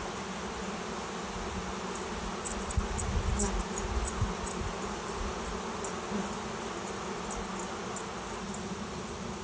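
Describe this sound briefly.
A swarm of honey bees buzzing in a dense, steady hum as it flies around and settles into a swarm trap.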